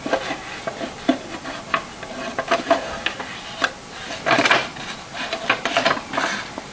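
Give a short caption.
A sheet of paper card pressed against a turbocharger's turbine-housing flange, rustling and scratching as fingers rub around its edges and bolt holes to take a template. Many short, irregular crinkles and taps.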